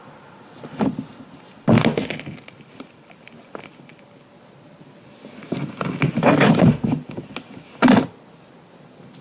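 A plastic toy car cracking and crunching under a high-heeled shoe, with knocks of the shoe on the floor. There is a sharp crack about two seconds in, a longer run of crunching from about six to seven seconds, and a short crack just after eight seconds.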